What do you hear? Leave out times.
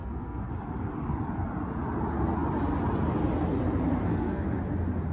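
Outdoor traffic noise: a vehicle going past on a nearby street.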